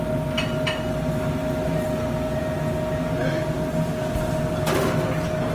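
Restaurant kitchen ambience: the steady hum of ventilation fans, with a single steady tone held through it. A few light clanks come about half a second in and again near the end.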